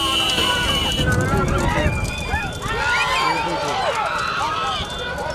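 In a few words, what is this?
crowd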